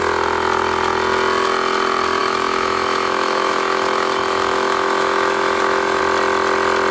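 Mamod MEC1 toy steam engine, a small single-cylinder oscillating engine, running steadily under live steam just after being turned over by hand. It is driving a toy workshop's shafts and pulleys through string belts.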